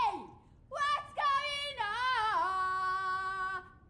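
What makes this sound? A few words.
singing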